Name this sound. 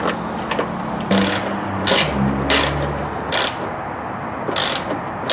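ratchet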